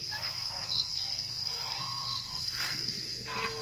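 Steady high-pitched insect chirring, with short bird chirps and calls over it and one held whistle-like note near the end.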